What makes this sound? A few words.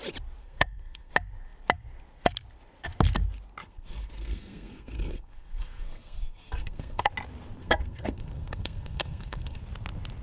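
knife on wood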